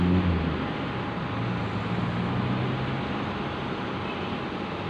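Road traffic at a city junction: cars and a minibus driving past, with steady road noise. A vehicle's low engine hum is loudest in the first second and fades over the next two seconds.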